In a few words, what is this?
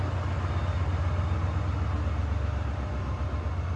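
diesel locomotive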